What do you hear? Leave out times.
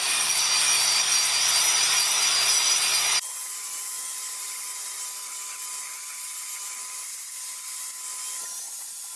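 Electric angle grinder with a diamond wheel grinding concrete along a crack: a harsh scraping under a steady high whine.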